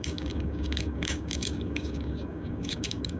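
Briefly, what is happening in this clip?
Sharp small clicks from fidget toys being handled: an infinity cube being folded over and a fidget pad's buttons being pressed.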